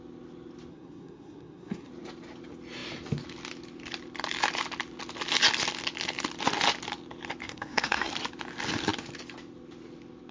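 A foil-lined trading-card pack wrapper crinkling and tearing as it is pulled open by hand, in a run of crackling bursts from about two and a half seconds in until about eight and a half seconds in. A faint steady hum sits under it throughout.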